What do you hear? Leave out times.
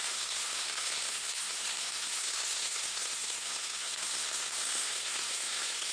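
A cheese-filled quesabirria taco frying in oil on a flat griddle, with a steady sizzle.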